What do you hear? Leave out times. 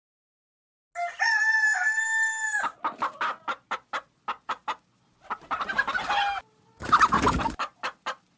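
A flock of chickens calling.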